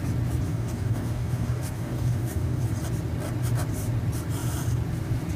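Marker pen writing on paper: faint, scattered scratchy strokes over a low steady hum.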